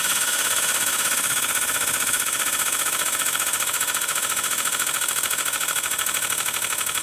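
Mamod SP6 single-cylinder model steam engine running at a rapid, steady beat.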